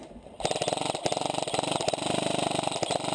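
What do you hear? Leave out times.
Airsoft rifle firing on full auto in two long bursts, a fast even rattle.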